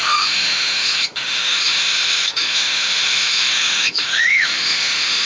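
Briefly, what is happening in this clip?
Cockatiels in an aviary making a few short, high chirps that glide up and down over a steady hiss.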